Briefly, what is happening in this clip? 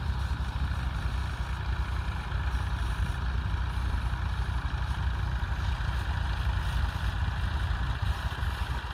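Massey Ferguson 148's three-cylinder Perkins diesel engine running steadily under load as the tractor pulls a mounted plough through the soil.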